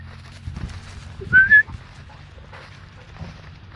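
A short, loud, rising whistle about one and a half seconds in, close to the microphone, over a steady low rumble.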